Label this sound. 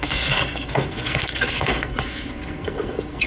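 plastic wrapper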